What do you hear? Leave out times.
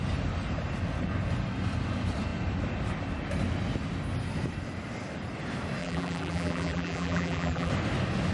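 Double-stack intermodal well cars of a freight train rolling past, with a steady, heavy rumble of steel wheels on rail.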